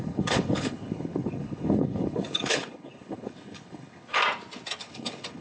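Hand tools clanking and knocking against a truck's rear shock absorber mount while the upper shock bolt is worked loose: three sharp knocks, the loudest past the middle, with uneven rattling and handling noise between.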